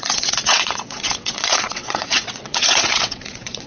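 Foil wrapper of a Pokémon trading-card booster pack being torn open and crinkled by hand. It is a run of crackling crinkles, loudest three times about a second apart, and it dies away a little after three seconds in.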